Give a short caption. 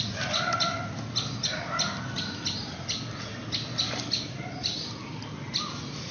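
Forest birds chirping: many short, high chirps repeated quickly.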